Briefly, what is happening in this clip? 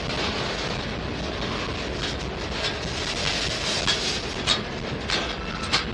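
Norfolk Southern freight cars (loaded centerbeam flatcars, a covered hopper and tank cars) rolling past steadily: a continuous rumble of steel wheels on rail with clickety-clack over the joints and several sharp clacks.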